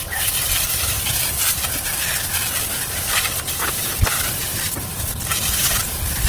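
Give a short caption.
Water spraying from a garden hose onto a potted tree's leaves and trunk.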